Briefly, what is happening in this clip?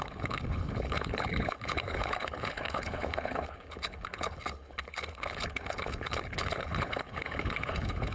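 Mountain bike riding fast down a rough dirt singletrack, heard from an onboard camera: wind buffeting the microphone and the bike rattling and clattering over the ground.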